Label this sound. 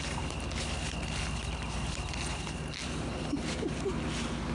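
footsteps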